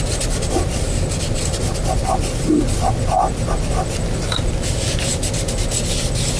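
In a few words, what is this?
charcoal drawing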